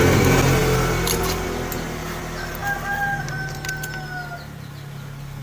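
A rooster crowing, the call fading out about half a second in, followed by a fainter, thinner crow about two and a half seconds in that slowly drops in pitch. A few light clicks fall between the two.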